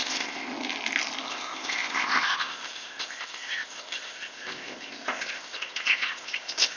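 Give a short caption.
Pour-over coffee brewing: liquid trickles and drips through a paper filter into a glass server, with many small drip clicks.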